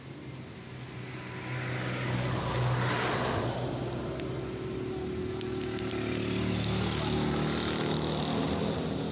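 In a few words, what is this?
motor vehicle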